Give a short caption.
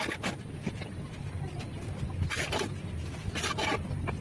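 Steel trowel scraping and spreading mortar on a brick course: a few short rasping strokes.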